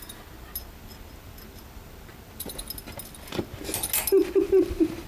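Border terrier whimpering: four short whines in quick succession about four and a half seconds in, after a stretch of light clicking and rattling. He is whining at being kept out of his own bed, where the kitten is lying.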